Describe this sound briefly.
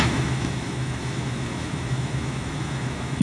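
Computer mouse clicks.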